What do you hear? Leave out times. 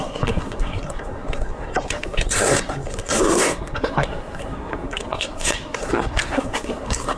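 Close-miked biting and chewing of sauce-glazed pork, many irregular bites and chews.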